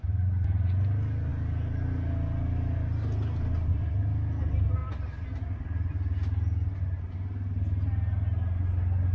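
Side-by-side UTV engine running with a steady low drone as it crawls over a rocky trail, coming in suddenly a moment after the start, with a few sharp knocks along the way.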